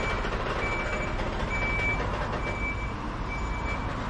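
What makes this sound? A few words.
reversing alarm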